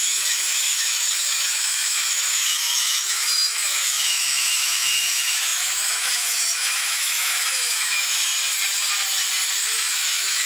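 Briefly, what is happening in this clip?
Electric circular saw cutting a long straight line through a sheet of plywood.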